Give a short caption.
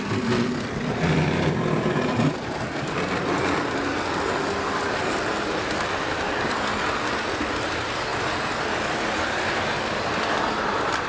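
O gauge model train running on three-rail track, heard from a camera riding on the train: a steady, close rumble and rattle of wheels and motor.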